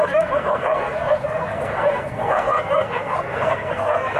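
A pack of hunting dogs yelping and barking, with many short, overlapping calls in quick succession.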